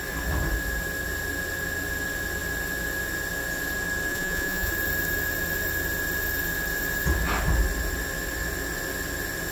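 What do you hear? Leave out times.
Milling machine cutting an optic pocket for an RMR sight into a steel Glock 34 slide: the spindle gives a steady high whine with a few sharp clicks.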